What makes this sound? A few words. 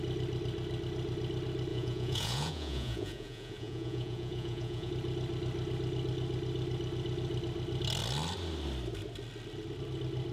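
car engine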